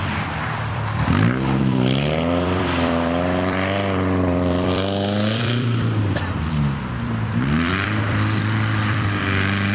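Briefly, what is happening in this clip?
BMW E30 318is rally car's 1.8-litre four-cylinder engine, driven hard: it revs up and drops back again and again as the car accelerates and lifts around a tight stage.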